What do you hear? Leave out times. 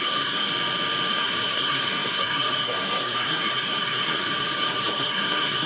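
Home-built CNC lathe spindle running at a steady speed with a high, even whine, while an end mill held in the chuck cuts a slot in an aluminium tool-holder block.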